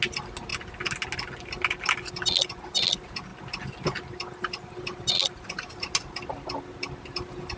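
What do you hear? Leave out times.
Irregular small clicks and taps of a plastic electric blanket controller housing, screws and a screwdriver being handled as the unit is taken apart.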